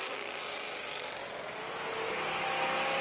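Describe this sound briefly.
Mud-drag race trucks' engines running at full throttle down a mud track.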